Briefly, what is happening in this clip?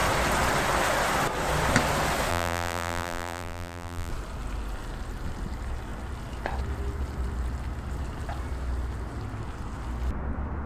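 Soy-sauce braising liquid bubbling and sizzling around julienned burdock root in a wok as it reduces to a sticky glaze, with scattered small pops.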